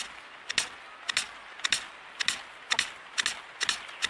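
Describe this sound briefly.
Male Temminck's tragopan clicking in its courtship display.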